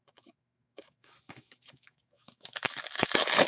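A foil trading-card pack being torn open, its wrapper crinkling and crackling loudly for a little over a second near the end, after soft rustles and clicks of cards being handled.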